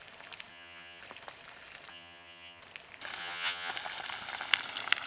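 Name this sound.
frying pan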